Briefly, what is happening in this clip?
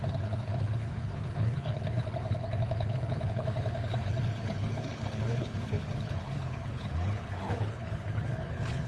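Outboard motor of a wooden river longboat running steadily, with water rushing along the hull.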